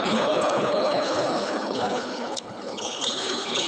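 A volleyball being struck several times during a rally, with sharp slaps over the steady noise of the hall; the clearest hit comes about two and a half seconds in.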